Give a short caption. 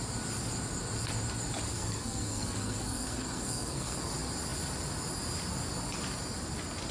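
Steady high-pitched insect chorus, a continuous shrill drone, over a low rumble.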